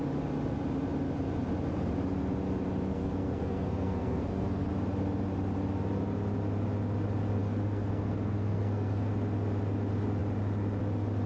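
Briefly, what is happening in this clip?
Kitfox light airplane's engine and propeller droning steadily in flight, heard from the cockpit.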